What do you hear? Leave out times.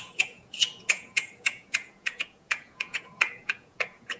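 Typing on a computer keyboard.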